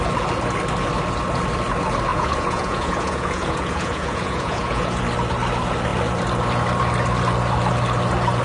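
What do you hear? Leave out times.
Steady trickle of water running into an aquarium, over a low steady hum from the tank's filter pump.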